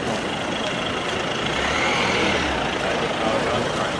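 Outdoor street traffic noise with a vehicle passing by, its sound swelling about halfway through and then fading.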